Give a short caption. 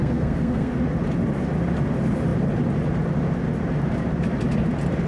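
Inside the passenger car of a Taiwan Railways TEMU2000 Puyuma tilting electric train running between stations: a steady low rumble of wheels on rail and running gear.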